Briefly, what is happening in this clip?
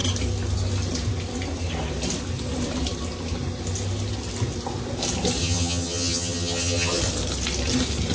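Kitchen faucet running into a stainless steel sink while the parts of a red hummingbird feeder are rinsed and scrubbed by hand under the stream.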